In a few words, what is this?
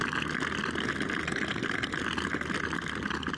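crowd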